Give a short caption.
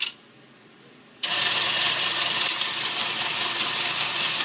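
Two sharp clicks.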